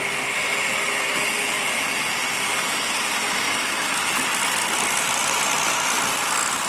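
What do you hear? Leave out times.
Several TT-scale model diesel locomotives and their wagons running on a model railway layout, a steady mechanical whirring and rolling from their motors and wheels on the track.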